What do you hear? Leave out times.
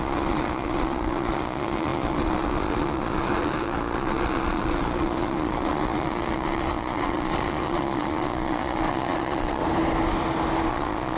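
Steady running noise of a parked Avro RJ85 airliner: an even rush of sound with a constant hum held at one pitch, neither rising nor falling.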